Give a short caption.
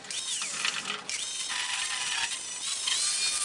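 Angle grinder with a sanding disc shaping a plywood axe handle, its motor whine dipping and rising in pitch as the disc is pressed into the wood.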